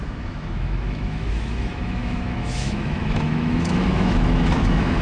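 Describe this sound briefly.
2009 Honda CR-V's 2.4-litre four-cylinder engine accelerating under load, heard from inside the car over road noise.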